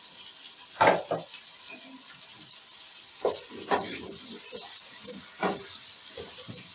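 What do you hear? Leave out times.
Potato cubes, peas, capsicum and chicken sizzling in a pan while a spatula stirs and scrapes them, with irregular sharp knocks of the spatula against the pan.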